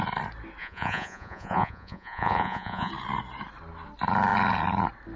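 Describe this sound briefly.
Shih Tzu puppy growling in repeated bursts while tugging on a braided rope toy.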